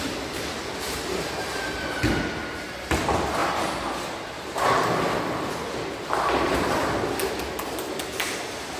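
Bowling alley noise: heavy bowling balls thudding onto the lanes and rolling with a low rumble, with the loudest thud about two seconds in, and bursts of pins clattering about five and six and a half seconds in.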